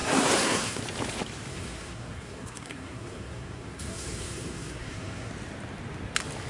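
A short burst of rustling, then water poured from a stainless steel insulated bottle into a small cup, heard as a steady hiss.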